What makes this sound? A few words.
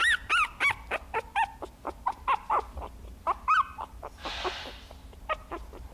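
puppy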